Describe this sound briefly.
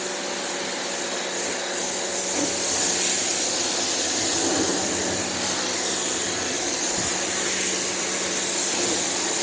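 Pressure washer rinsing a monster truck: a steady hiss of the high-pressure spray hitting the big rubber tire and the body, over the machine's low hum.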